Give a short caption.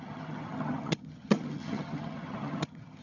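Piromax 'No Limits' 50 mm F3 firework battery firing shot after shot.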